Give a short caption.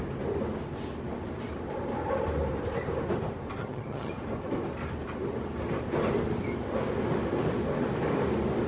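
Toei 6300-series subway train heard from inside the car: wheels running on the rails, with repeated clicks over rail joints.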